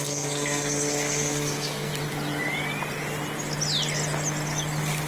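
Steady, even drone of a light propeller plane's engine, holding one pitch, with a few short bird chirps over it.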